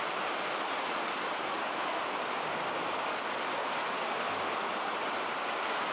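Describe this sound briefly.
Steady rushing roar of ocean surf washing into a sea cave, an even noise with no distinct breaks between waves.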